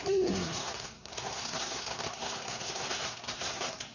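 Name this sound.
packaging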